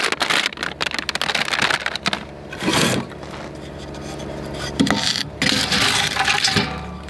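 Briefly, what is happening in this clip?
Split kindling sticks being handled and dropped into a Solo Stove Ranger fire pit: irregular wooden knocks and clatter, with the sticks clinking against the metal walls.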